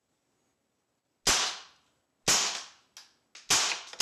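Crosman AK1 CO2 BB rifle firing single shots on semi-auto: four sharp cracks, the first two about a second apart and the last two quicker, with two fainter ticks between them.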